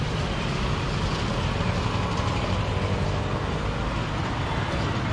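Street ambience: a steady low rumble of road traffic, with no single sound standing out.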